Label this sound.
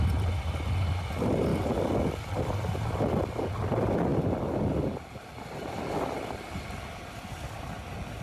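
motorized bicycle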